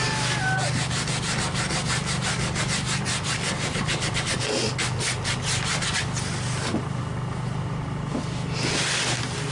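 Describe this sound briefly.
A nearly dry paintbrush scrubbing over a painted surface in quick, short, scratchy strokes.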